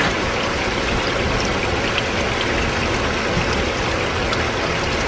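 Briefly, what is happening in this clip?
Water trickling and splashing down through a trickle filter tower of stacked plastic crates filled with lava rock, a faint, steady pour.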